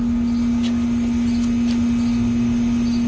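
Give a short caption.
A steady low hum, one unchanging tone, with faint high chirps now and then.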